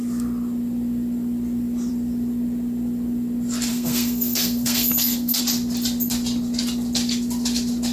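A steady low electrical hum at one pitch, with a run of light, scratchy ticks from about four seconds in as the paintbrush works and the vinyl doll head is handled.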